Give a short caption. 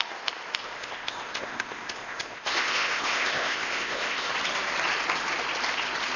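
Audience applauding.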